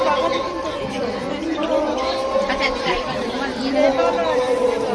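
Several people talking at once: overlapping chatter of a small crowd.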